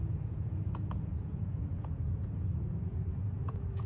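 A red squirrel's claws clicking and scratching on tree bark now and then, with a cluster of clicks near the end, over a steady low rumble.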